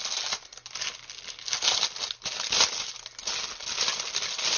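Packaging wrapping crinkling and rustling in the hands as a product, a hand mirror, is unwrapped. The noise is irregular, with a louder crackle just under three seconds in.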